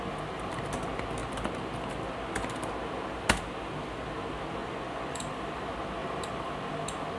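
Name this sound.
computer mouse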